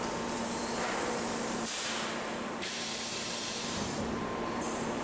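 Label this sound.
laser cutter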